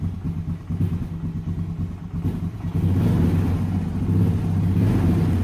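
2002 Honda Recon ES single-cylinder four-stroke engine idling steadily while it warms up, its choke partly opened. It grows louder for a couple of seconds from about three seconds in.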